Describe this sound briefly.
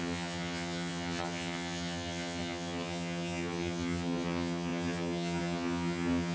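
Road traffic noise with voices talking over it, continuous throughout.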